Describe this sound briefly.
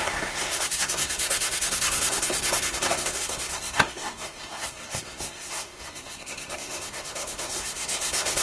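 Cloth rubbed briskly back and forth along the edge of a wet-formed leather pouch flap, buffing the edge.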